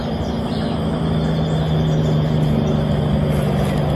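A steady low motor hum that grows louder from about a second in, over rough outdoor background noise with a few faint high chirps.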